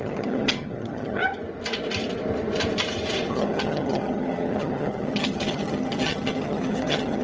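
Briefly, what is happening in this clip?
Live crawfish pouring out of a plastic tub into a perforated aluminum boil basket: many quick clicks and clatters of shells striking the metal and each other. Under it runs a steady low rumble.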